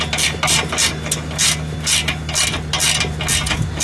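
Ratchet spanner clicking in an even rhythm, about three clicks a second, as the nuts of an exhaust clamp are wound up tight a little at a time.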